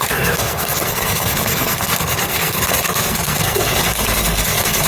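Paper towel rubbed quickly back and forth over the plastic buttons of an Acorn Archimedes mouse: a steady, fast scrubbing that works plastic polish in to lift dirty marks.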